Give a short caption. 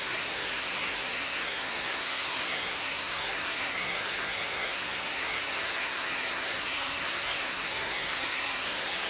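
PET bottle label remover machine running wet, with water spraying and pouring down its housing: a loud, steady rushing noise.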